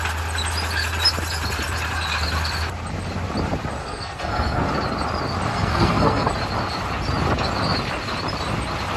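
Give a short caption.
Komatsu crawler bulldozer working under load as it pushes soil and rocks, its diesel engine running with a steady low drone over the rattle of its steel tracks.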